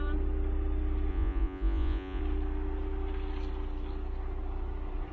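Jeep Cherokee SUV engine idling with a steady hum and low rumble; the rumble drops away sharply about five seconds in.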